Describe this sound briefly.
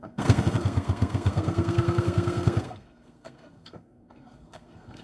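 Electric sewing machine stitching through batting and fabric.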